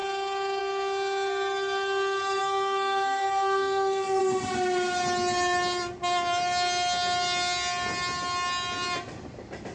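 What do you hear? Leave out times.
WAG-9 electric locomotive sounding one long horn blast as it approaches and passes.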